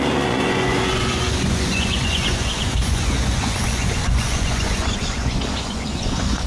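A vehicle engine fading away, giving way to quiet outdoor ambience with a few faint bird chirps about one and a half seconds in and a couple of low thumps.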